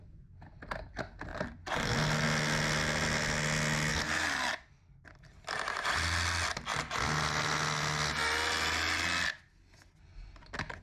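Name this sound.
hammer drill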